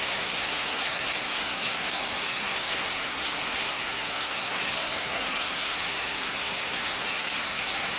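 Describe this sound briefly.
Heavy rain falling steadily on corrugated tin roofing and sheet-metal walls, with runoff pouring off the roof edge: a constant even hiss full of fine, sharp drop impacts.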